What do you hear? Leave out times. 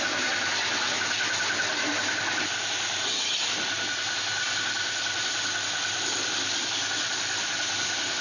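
High-pressure water jet spraying a scooter: a steady hiss of spray with water splashing off the bodywork and a faint steady high tone underneath.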